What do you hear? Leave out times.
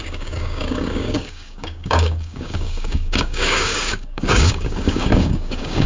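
A sealed cardboard shipping case of trading-card boxes being handled and opened. Cardboard scrapes and plastic wrap crinkles, broken by several sharp knocks and thuds.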